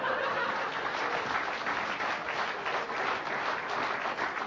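Theatre audience applauding: a dense, steady wash of many hands clapping.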